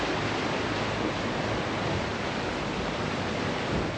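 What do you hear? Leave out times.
Steady rush of a squall at sea.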